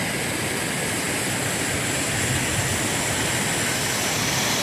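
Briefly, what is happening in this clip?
Rushing water of a mountain waterfall and its rocky stream, a steady hiss.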